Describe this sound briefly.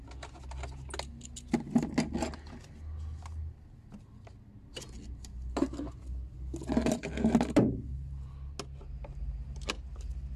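Clicks, taps and knocks of hard plastic engine-bay parts being unscrewed with an Allen key and handled.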